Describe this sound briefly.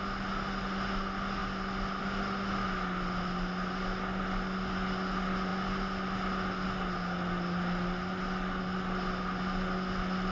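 Jet ski engine running steadily at speed.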